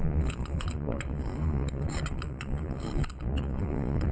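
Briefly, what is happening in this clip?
Excess tire plug strips being cut off flush with a motorcycle tire's tread: scattered short clicks and snips with handling noise, over a steady low rumble.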